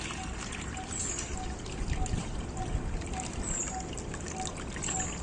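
Water poured from a plastic jug through a funnel into a car's radiator: a faint, steady trickle as the radiator is filled.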